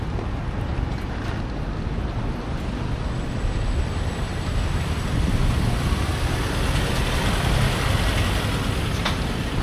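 Wind buffeting the microphone, a steady rumbling noise, with traffic in the background.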